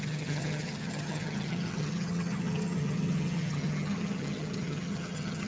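A motor running with a steady low hum that swells and shifts a little in pitch about halfway through, over the splash and fizz of water churning in a live-fish tank.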